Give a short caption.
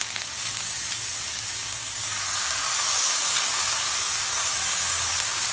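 Marinated chicken pieces sizzling as they fry in hot oil in a pan, a dense steady hiss.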